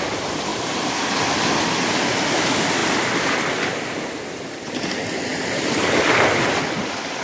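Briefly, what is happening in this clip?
Baltic Sea surf: small waves breaking and washing up the sand.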